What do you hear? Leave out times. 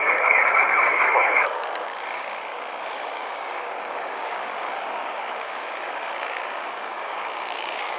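Steady noise of a light propeller aircraft's engine running on the airfield.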